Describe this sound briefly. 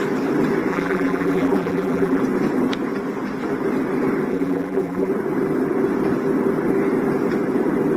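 Steady road and tyre noise inside the cabin of a Waymo driverless Jaguar I-Pace electric car on the move, with no engine sound.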